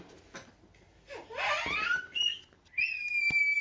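A baby squealing: a short squeal that glides up and down around the middle, then one long, steady high-pitched squeal near the end that drops in pitch as it stops.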